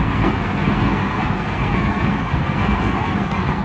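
VW Golf 4 1.9 TDI ALH diesel cranking on the starter for about four seconds without catching, then cut off when the key is released.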